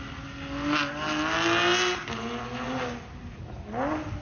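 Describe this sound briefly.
Porsche Boxster's engine revving hard on an autocross run: about four climbs in pitch under acceleration, each broken off as the car lifts and drops back for the next corner.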